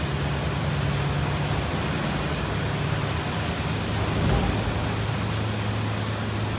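Ryko SoftGloss MAXX 5 soft-touch rollover car wash at work: a steady hiss of water spray and spinning cloth brushes over a low motor hum, which drops a little in pitch about one and a half seconds in.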